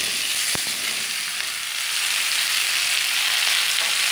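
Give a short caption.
Chopped vegetables sizzling as they fry in hot mustard oil in an aluminium kadai, with a steady hiss. A metal spatula stirs them, scraping and knocking against the pan now and then.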